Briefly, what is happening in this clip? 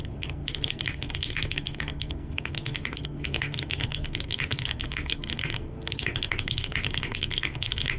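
Steady fast typing on a Lin Whale tenkeyless keyboard with lubed vintage Cherry MX Brown switches in a polycarbonate half plate, under GMK keycaps: a dense, even run of soft keystroke clicks with a few brief pauses. A creamy sound.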